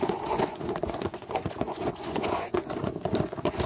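Mylar storage bag and the plastic food packets inside it crinkling and crackling continuously as they are pushed and squashed down into the bag.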